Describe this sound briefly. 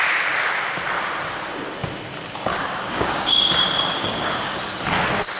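Table tennis rally and play between points: a plastic ball clicking off paddles and the table, with short high squeaks from sneakers on the wooden gym floor.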